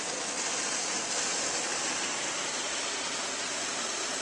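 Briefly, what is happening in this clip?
Multi-jet low-pressure gas burner, 175,000 BTU, running at 0.5 psi with its ball valve fully open: a steady, even rushing noise of the gas jets burning.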